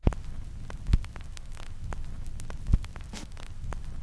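Vinyl record surface noise from a stylus riding the groove: steady crackle and hiss over a low hum, with scattered sharp pops. It starts abruptly with a click about a quarter second in, as the stylus drops onto the record.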